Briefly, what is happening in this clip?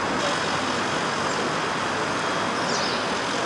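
Steady outdoor city ambience: an even wash of distant traffic noise, with no clear single event.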